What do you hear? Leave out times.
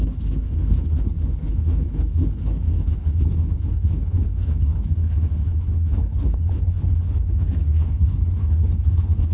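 Pontiac G8 GT's 6.0-litre V8 engine running with a steady low rumble.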